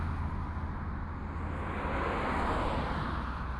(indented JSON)
{
  "title": "Petershauser Straße, Hohenkammer - At the roadside",
  "date": "2014-05-11 17:07:00",
  "description": "At the roadside, Birdsong, Traffic Sound",
  "latitude": "48.42",
  "longitude": "11.51",
  "altitude": "466",
  "timezone": "Europe/Berlin"
}